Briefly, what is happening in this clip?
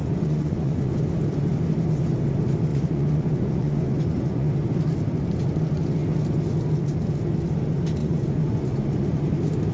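Cabin noise of a Boeing 787 Dreamliner in cruise, heard from a window seat: a steady, even rumble of airflow and jet engines, heaviest in the low range, with no change throughout.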